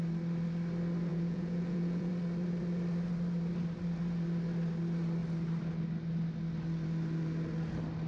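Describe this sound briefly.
Snowmobile engine running under way.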